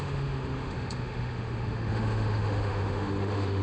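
2020 Yamaha R6's 599 cc inline-four engine running at a steady, even pitch while riding, heard from the rider's seat. A faint short tick sounds about a second in.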